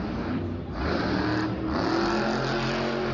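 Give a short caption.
Monster truck's supercharged V8 engine revving hard, its pitch climbing and falling again and again as the throttle is worked, with many sharp bangs and clatters from the truck hitting the dirt.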